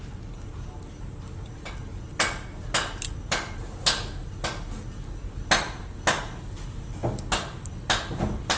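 About fifteen sharp, irregular clicks from bare hands cleaning a small fish, as the fingers pick out its innards and flick them away. The loudest comes near the end.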